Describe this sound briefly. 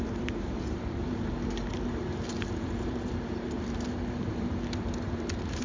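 Scattered sharp clicks and light rustling as a hand handles dove nestlings in their nest, over a steady low mechanical hum.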